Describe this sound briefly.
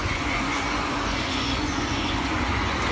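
A vehicle engine idling amid outdoor street noise.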